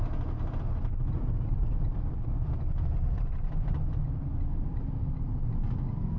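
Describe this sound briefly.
Box truck on the move: a loud, steady engine and road rumble with a few sharp clicks.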